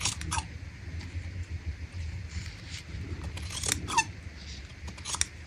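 Scissors trimming a small piece of fabric for a tiny cover button: a few faint, scattered snips in near silence.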